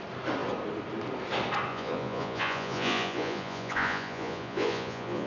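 A man chewing a crispy double-fried chip close to a clip-on microphone: irregular noisy chewing sounds about once a second.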